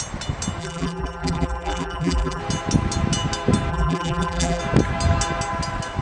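A level-crossing bell starts ringing in a fast, even ding-ding-ding. About half a second in, an approaching CN C44-9W diesel locomotive joins it with a long, steady chord-horn blast that holds for about five seconds, the warning for the crossing.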